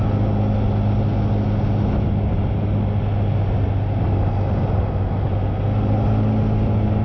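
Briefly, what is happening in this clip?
Sport ATV engine running steadily at cruising speed on pavement, with a strong low drone and road and wind noise.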